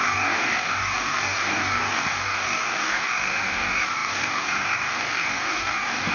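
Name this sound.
reciprocating saw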